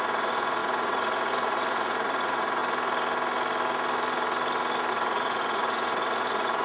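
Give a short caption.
Film projector running: a steady mechanical whir and clatter from its motor and film transport.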